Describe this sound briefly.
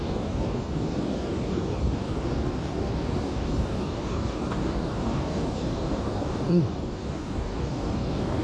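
Steady rushing noise of wind on the microphone and flowing river water below a dam spillway.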